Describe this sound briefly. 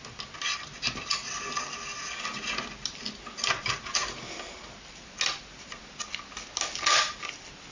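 Plastic scale-model tank track and running gear being handled and fitted onto a kit's lower hull: faint scattered clicks and rubbing.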